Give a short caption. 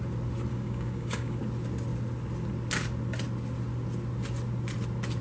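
An oracle card deck shuffled by hand: scattered soft card slaps and rustles at irregular intervals, over a steady low hum.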